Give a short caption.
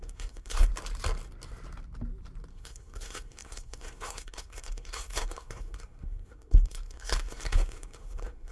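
Foil trading-card packs (Upper Deck SP Authentic Golf) being torn open by hand.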